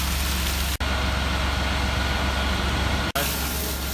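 Vactor truck's engine running steadily with a strong low hum, the truck dumping its load from the raised rear tank. The sound breaks off for an instant twice, about a second in and near the end.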